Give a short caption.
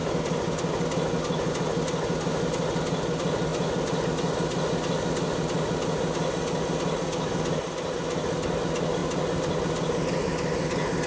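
Diesel engine of an NSWGR 48 class Alco diesel-electric locomotive idling, with a steady, fast, even throb.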